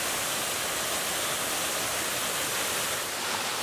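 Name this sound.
waterfall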